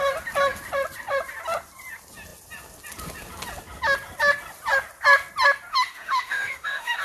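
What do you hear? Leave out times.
A large flock of wild turkeys calling all at once.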